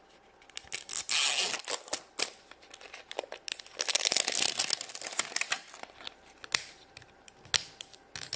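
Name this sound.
plastic wrapping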